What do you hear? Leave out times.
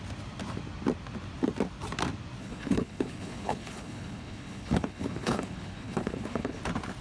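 Plastic blister-packed toy cars being handled and flipped through on a display rack, the card-backed plastic packs clacking against each other in irregular clicks and knocks, over a steady low hum.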